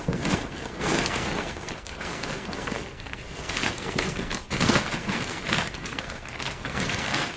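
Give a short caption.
A plastic bag of potting mix crinkling and rustling as it is handled and tipped to pour soil into a potting tray.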